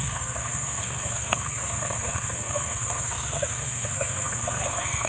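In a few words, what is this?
stream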